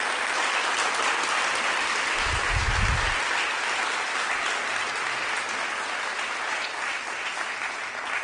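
A large seated audience applauding steadily, with a brief low bump about two and a half seconds in; the clapping fades out over the last second.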